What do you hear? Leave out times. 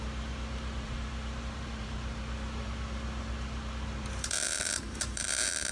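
MIG welder (Lincoln 140) laying short welds on steel.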